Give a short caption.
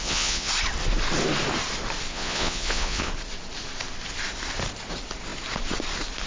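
Scattered light clicks and knocks at irregular intervals over a steady hiss.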